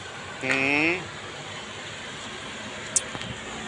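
Steady street-traffic noise from a city road, an even rush with no distinct engine, broken by one short sharp click about three seconds in.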